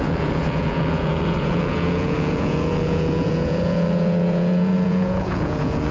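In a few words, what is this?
motorcycle engine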